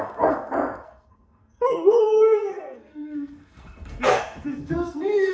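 Huskies vocalising: three short rough woofs at the start, then two long drawn-out howling calls, the first sliding down in pitch, the second near the end holding fairly level.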